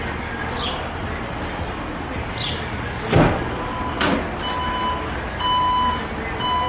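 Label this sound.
car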